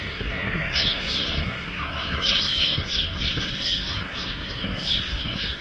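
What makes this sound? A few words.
bird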